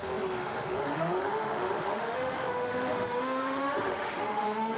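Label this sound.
race car engine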